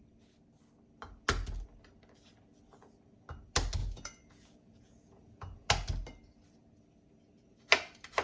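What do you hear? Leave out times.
Kitchen knife chopping garlic cloves on a wooden cutting board.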